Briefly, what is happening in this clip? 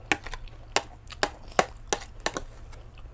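Close-miked eating: chewing and mouth smacks on mouthfuls of rice, with a spoon and fork clicking and scraping on a plate in many sharp, irregular clicks.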